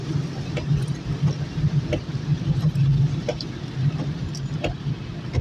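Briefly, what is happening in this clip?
Car cabin sound while driving in the rain: a steady low rumble of engine and tyres on the wet road, with scattered light ticks of rain on the glass.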